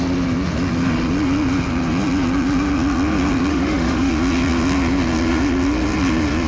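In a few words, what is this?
motorcycle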